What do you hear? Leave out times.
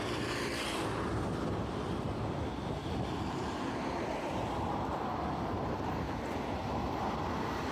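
JR Freight container train going past close by, hauled by an ED76 electric locomotive.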